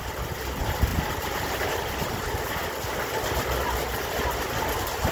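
Wind buffeting an outdoor microphone: a steady, uneven low rumble over an even hiss.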